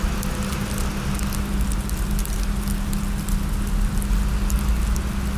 Abbaye de La Cambre, Ixelles/Elsene, Brussels - snow in bush, drone